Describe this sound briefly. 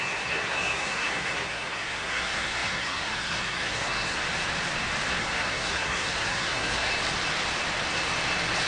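O-gauge model freight train running on three-rail track behind a K-Line Virginian FM Trainmaster model, a steady rolling rattle of metal wheels with a thin high whine.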